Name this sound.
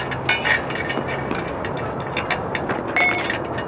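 bicycle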